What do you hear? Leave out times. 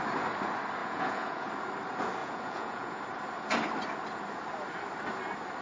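Diesel engine of a heavy lattice-boom crane running steadily under load during a lift.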